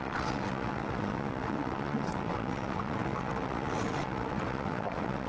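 Audience applauding, a steady dense clapping that stops abruptly.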